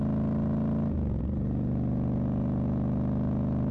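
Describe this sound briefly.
Triumph Scrambler 1200 XC's parallel-twin engine under the rider. It holds a steady note.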